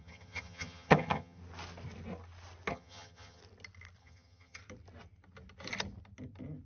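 Bolt of a Remington 700 bolt-action rifle being worked and cartridges handled while reloading: a run of metallic clicks and clacks, the sharpest a bit over half a second in.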